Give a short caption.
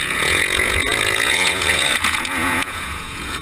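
Motocross bike engine revving up and easing off as the rider throttles through corners and along a straight.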